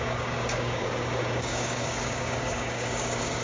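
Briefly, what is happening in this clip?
Oven fan running with a steady low hum while the oven stands open and hot for baking.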